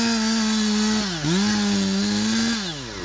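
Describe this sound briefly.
Petrol chainsaw running at full throttle while cutting into a large tree trunk.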